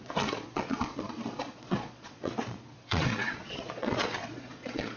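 Scattered faint knocks and clicks, with one louder knock about three seconds in.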